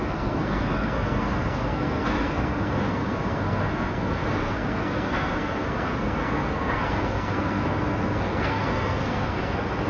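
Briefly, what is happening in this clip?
H0-scale model shunting locomotive running on the layout: a steady mechanical running noise with a low hum and a few faint scattered clicks.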